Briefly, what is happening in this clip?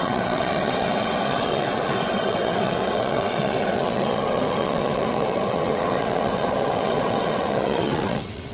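Gas brazing torch flame burning with a steady rush as it heats a copper pipe joint on an air-conditioner compressor.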